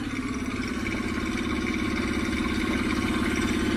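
An engine idling steadily, a low pulsing hum that grows slightly louder over the few seconds.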